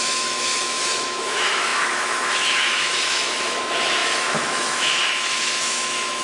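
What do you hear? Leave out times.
Summit 36DC heavy-duty engine lathe running under power: a steady mechanical hiss with a constant high whine.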